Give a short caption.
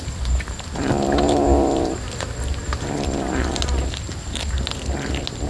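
Domestic cat growling over raw fish it is eating.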